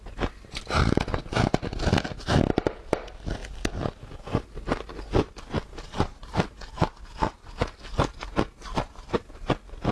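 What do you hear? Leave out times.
Biting and chewing a slab of blue-dyed freezer frost: continuous crunching and crackling of flaky ice, with louder bursts of crunching at several points as fresh bites are taken.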